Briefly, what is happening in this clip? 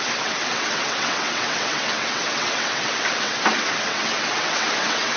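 Steady rain falling on pavement, parked cars and trees, with a few louder drop ticks now and then. It is rain from an approaching hurricane.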